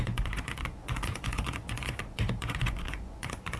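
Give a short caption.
Fast typing on an Akko PC75B mechanical keyboard: a rapid, uneven stream of key clacks with a couple of brief pauses.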